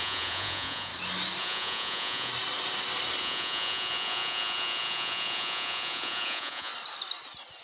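Doliz BA670 550 W impact drill with an 8 mm wood bit drilling into a wooden board: the motor whines up to speed, drops briefly in pitch under load about a second in, runs steady, then turns uneven near the end and stops.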